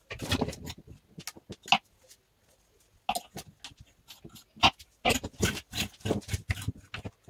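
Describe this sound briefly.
Clothes being sorted out of a wardrobe: irregular clicks and knocks of hangers with bursts of fabric rustling.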